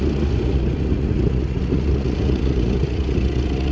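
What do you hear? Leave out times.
Go-kart engine running at speed right behind the seat.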